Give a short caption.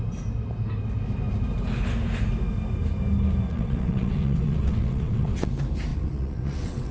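Nuremberg U-Bahn train braking into its terminal station: the traction motors' whine falls steadily in pitch as the train slows, over a rumble of wheels on rail.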